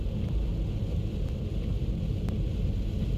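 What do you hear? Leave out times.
Steady low road and engine rumble inside a car driving on a wet road in the rain, starting a moment in after a brief silence.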